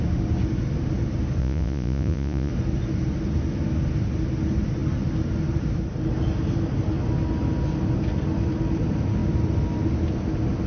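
Cabin noise inside a Boeing 787-9 airliner taxiing after landing: a steady low rumble with an even hum.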